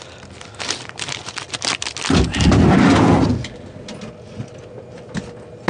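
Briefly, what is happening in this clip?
Brown paper bag crinkling and rustling as it is handled and opened in gloved hands.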